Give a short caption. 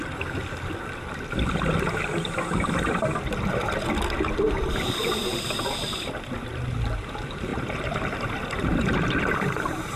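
A scuba diver's regulator breathing, heard underwater: exhaled air bubbling.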